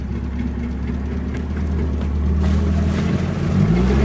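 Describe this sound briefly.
GAZ-69 off-roader's engine working hard through deep mud.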